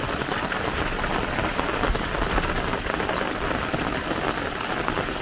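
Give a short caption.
Light rain pattering on a muddy pool, with road runoff spilling over the lip of a small stone dam as the dam overflows.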